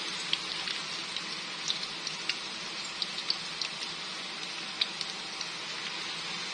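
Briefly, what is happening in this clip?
Chopped garlic sizzling in hot oil in a frying pan, with many small crackling pops. A spatula stirs it, adding scrapes and a few sharper clicks against the pan.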